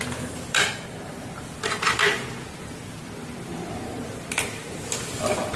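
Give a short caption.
Irregular sharp clicks and taps with light rustling: pliers, wire connectors and a blender's control circuit board being handled and fitted on a workbench.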